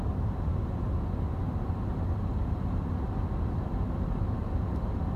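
Steady low rumble of a car driving along a road: tyre and engine noise heard from inside the moving car.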